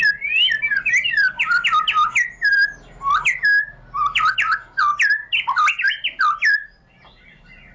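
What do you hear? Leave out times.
White-rumped shama (murai batu) singing in bouts of fast, varied whistled phrases, with runs of quickly repeated notes, broken by short pauses.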